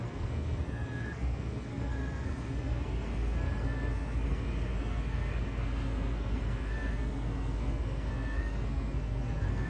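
Low, steady engine rumble with a faint hum. A short, high rising chirp repeats about every second and a half, seven times in all.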